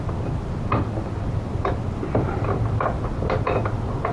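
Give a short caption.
Scattered metal clinks, taps and clicks of a bolt and hand tools being worked at a mobility scooter's front bumper mounting, as the bumper, front panel and frame are lined up for the bolt.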